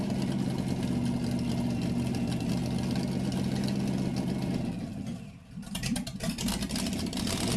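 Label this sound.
car engine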